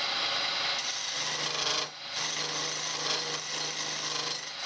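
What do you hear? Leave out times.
Homemade wood lathe turning a wooden spindle while a hand-held turning chisel cuts it: a continuous hissing scrape of the tool on the spinning wood over a low motor hum, swelling and easing as the cut changes.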